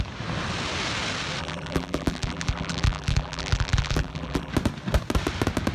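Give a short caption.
Aerial fireworks display: shells bursting one after another in a rapid barrage of sharp bangs and crackles, with a noisy hiss between the reports.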